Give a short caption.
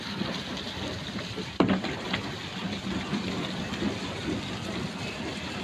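Steady rush of water and wind aboard a small open boat moving across the water, with a few sharp knocks.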